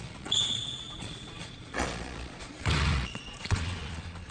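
Basketball bouncing on the court: a faint bounce about one and a half seconds in, then two hard bounces close together about two and a half seconds in, with a short high squeak near the start.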